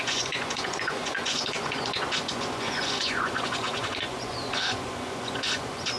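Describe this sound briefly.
Budgerigar chattering in rapid, irregular runs of sharp clicks and short chirps, a percussive beatbox-like string of sounds the bird has learned by imitating human beatboxers.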